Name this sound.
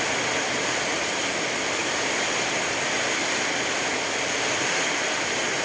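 rain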